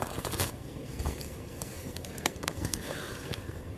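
Light clicks and knocks of a ruler being handled and set into a hole in lake ice: several in quick succession near the start and one sharper click about two and a half seconds in.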